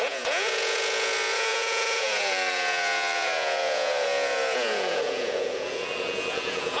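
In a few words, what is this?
motorcycle engine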